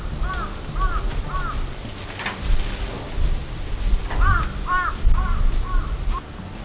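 A crow cawing in two runs: four caws about half a second apart, a pause, then five more, the last ones fainter. A low rumble runs underneath, and a couple of sharp clicks come near the end.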